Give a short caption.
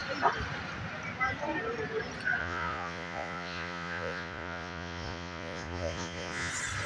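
Indistinct background voices and chatter over a steady outdoor noise floor, with scattered short knocks.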